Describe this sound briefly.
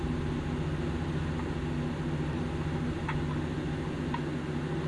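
Small metallic clicks and taps of a pressed-steel toy van body, axle and wheels being handled and fitted.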